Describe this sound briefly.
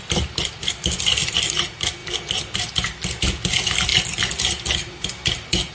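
A utensil scraping and knocking against a glass bowl in quick, repeated strokes as natural yogurt and soft cheese are stirred together into a creamy mixture.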